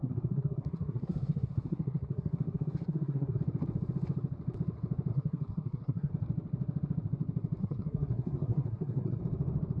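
Small engine of a motorized outrigger fishing boat running steadily underway, with a fast, even chugging beat.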